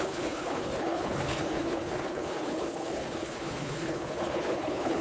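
Gimson Woolf compound rotative steam beam engines running together: a steady, loud mechanical working noise with a low pulse that recurs every second or two.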